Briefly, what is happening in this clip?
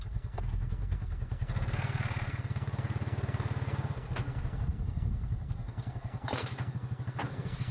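ATV (four-wheeler) engine running and revving as it is driven up the ramp gate onto a utility trailer, its drone rising and easing off with the throttle.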